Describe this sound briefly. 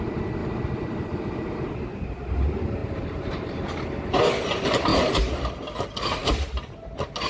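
Pile-driving rig's engine running steadily.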